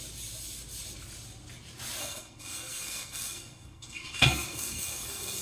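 A small pot being scrubbed by hand in a kitchen sink: a repeated scratchy rubbing, with two sharp knocks of the pot near the end.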